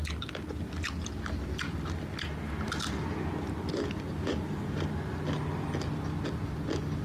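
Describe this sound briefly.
A person chewing and biting into crunchy fried food, with many small, irregular crunches and mouth clicks.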